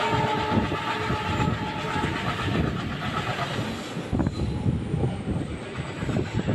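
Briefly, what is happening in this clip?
Passenger train coach rolling slowly, its wheels clattering over the rail joints, heard from the open coach door.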